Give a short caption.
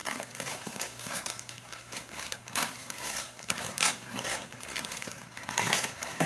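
Christmas wrapping paper crinkling and rustling in an irregular run of crackles as a present is unwrapped by hand.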